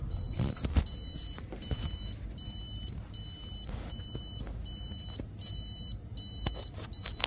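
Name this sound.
3D printer buzzer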